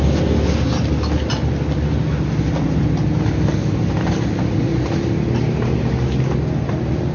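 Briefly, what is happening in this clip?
Steady low motor rumble with a faint drone that slowly wavers in pitch, like an engine running nearby. A few light clicks and clinks of spoons and dishes come through over it.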